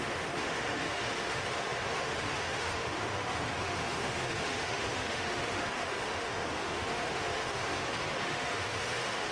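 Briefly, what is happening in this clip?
Steady, even rushing noise with a faint hum in it, from the cooling blowers of an EH200 electric locomotive standing still with its train.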